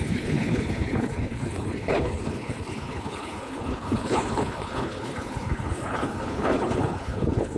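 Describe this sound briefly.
Heavy diesel earthmoving machinery, dump trucks and an excavator, running with a continuous low rumble. Several sharp knocks and clanks come through it at scattered moments.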